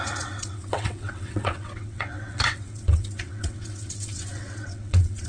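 Light taps and clicks of paper and small craft tools being handled on a desk, about six of them scattered through a few seconds, after a soft rustle at the start, over a steady low hum.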